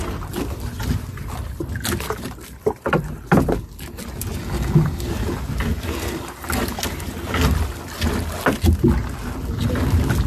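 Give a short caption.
A small wooden fishing boat rocking on a choppy sea, with water sloshing against the hull and wind on the microphone.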